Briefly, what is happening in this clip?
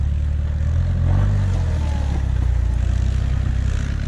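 Engine of a lifted Toyota Hilux pickup running at low revs as the truck crawls through mud and slushy snow, its pitch rising and falling slightly with the throttle.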